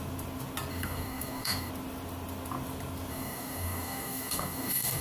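Wooden spatula tapping and scraping against a stainless steel pan while stirring sliced onions: a few faint light clicks, the sharpest a little before one and a half seconds in and a short cluster near the end.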